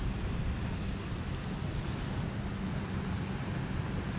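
Wind buffeting the microphone in a steady low rumble, with waves washing in the background.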